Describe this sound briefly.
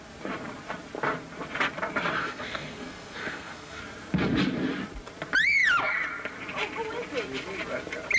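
Film soundtrack of a commotion.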